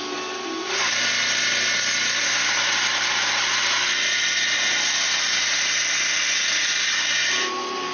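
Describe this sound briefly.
A 2x72 belt grinder running with a steady motor hum.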